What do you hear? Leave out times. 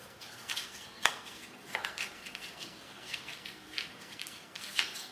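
A sheet of P220 sandpaper being folded and clamped into a hand sanding holder.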